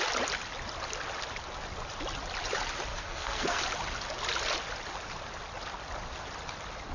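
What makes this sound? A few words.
water lapping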